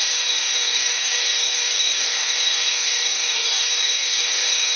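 Cordless drill running at a steady speed, boring a hole into the end of an air compressor's crank. The hole is to take a slide hammer that will pull the press-fitted crank off its shaft. It makes an even whine over the hiss of the bit cutting metal, with a slight change about three and a half seconds in.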